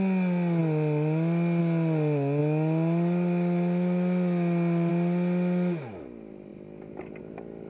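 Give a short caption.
Stihl two-stroke chainsaw at full throttle on a fallen log, its pitch sagging now and then under load.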